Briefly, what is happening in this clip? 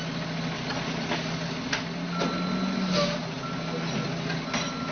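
Automated side-loader garbage truck with its diesel engine running.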